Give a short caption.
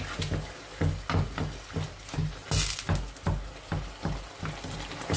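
Tomato sauce with fish simmering with a faint sizzle in a frying pan.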